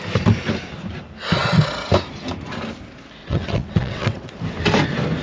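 Several dull knocks and scuffs on an aluminum boat hull as someone moves about on its snow-covered floor, with a short rustling stretch about a second in.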